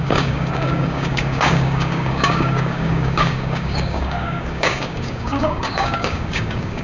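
Badminton rackets striking a shuttlecock back and forth in a doubles rally: a string of sharp, short hits about every one to one and a half seconds, the loudest about one and a half seconds in.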